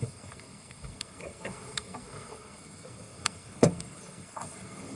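A handful of faint, scattered clicks and small knocks over a quiet background, the two sharpest about three and a half seconds in.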